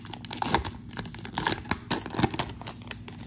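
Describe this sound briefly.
Plastic wrapper of an NBA Hoops trading-card pack being torn open and crinkled.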